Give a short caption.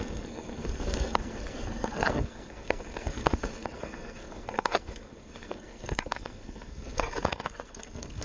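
Mountain bike riding fast down a rough, rocky dirt trail: tyres crunch over dirt and stones, with frequent irregular knocks and rattles from the bike over the rough ground.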